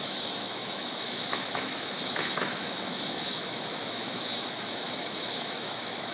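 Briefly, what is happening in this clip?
Steady outdoor ambience.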